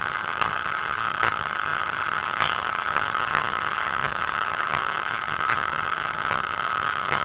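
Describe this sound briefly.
Vintage farm tractor engine running steadily while the tractor drives along the road, with a steady, slightly wavering high whine over it and scattered sharp clicks and rattles.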